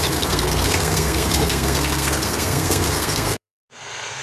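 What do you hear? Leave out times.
Steady rain falling, drops pattering on a surface.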